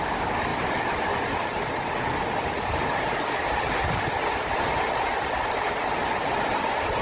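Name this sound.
rain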